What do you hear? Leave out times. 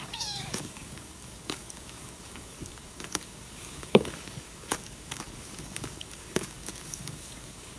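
Four-week-old kittens giving several thin, high-pitched mews, short and wavering.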